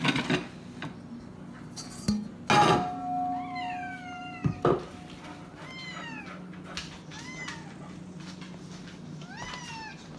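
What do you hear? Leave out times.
Domestic cat meowing over and over in short rising-and-falling calls, asking to be fed.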